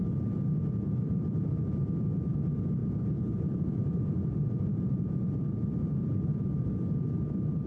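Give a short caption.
Steady cabin noise inside an Embraer E190 airliner shortly after takeoff: the drone of airflow and its two General Electric CF34-10E turbofan engines, with a thin steady whine above it.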